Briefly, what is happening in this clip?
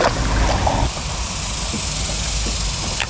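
A small fish drops back into the water with a short splash.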